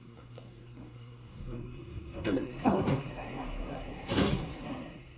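Stainless-steel doors of a 1990 Dover hydraulic elevator sliding open at a landing, with two louder rushes of door noise about three and four and a half seconds in over a steady low hum.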